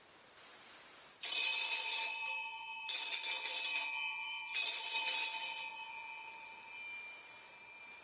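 Altar (sanctus) bells rung in three jangling peals about a second and a half apart, the last dying away slowly, marking the elevation of the consecrated Host at Mass.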